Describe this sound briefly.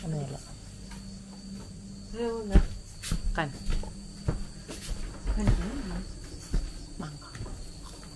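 A steady, high-pitched drone of night insects in the background.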